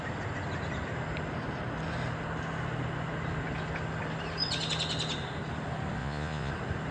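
Steady background noise with a low hum. About four and a half seconds in, a bird gives a short, quick chattering call of rapid high clicks lasting under a second.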